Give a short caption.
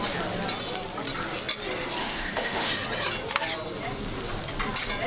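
Eggplant halves sizzling on a hot teppanyaki steel griddle, with a metal spatula scraping and clicking against the plate several times as it presses and moves them.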